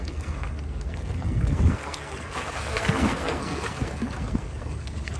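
Small waves lapping and splashing against jetty rocks, with wind rumbling on the microphone for the first two seconds.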